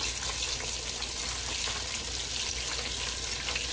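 Flour-coated chicken pieces deep-frying in a pot of hot oil: a steady crackling sizzle dotted with fine pops.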